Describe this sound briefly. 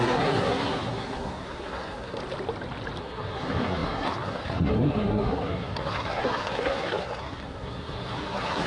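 Gentle surf on a sandy beach.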